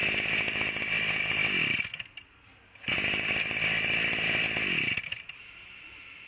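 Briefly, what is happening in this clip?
Makita MEM264 26cc two-stroke brush cutter engine revving up to full throttle and holding a steady high pitch.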